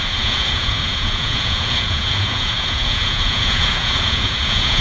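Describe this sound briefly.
Wind rushing over a handlebar-mounted camera's microphone as a road bike moves fast on tarmac, a steady rushing noise that grows gradually louder.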